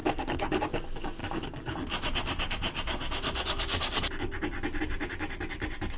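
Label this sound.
sandpaper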